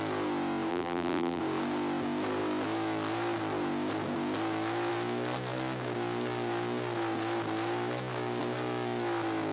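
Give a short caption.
1980 Yamaha SR250's single-cylinder four-stroke engine running just after a cold start.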